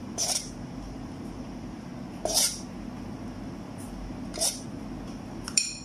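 A metal spoon scraping cake batter in a stainless-steel mixing bowl, three short scrapes about two seconds apart, then a sharp metallic clink with a brief ring near the end.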